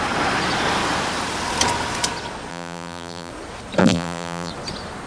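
A large sedan rolls up and comes to a stop, its running noise fading away. There are a couple of small clicks, then one sharp thump about four seconds in as the car settles and the door is worked.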